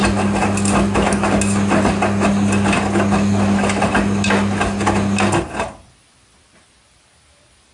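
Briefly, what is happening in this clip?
Midea front-loading washing machine turning its drum.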